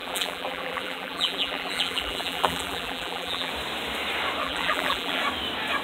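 Young pigeon flapping its wings while perched on a hand to be fed, with faint scattered clicks and a few short bird calls.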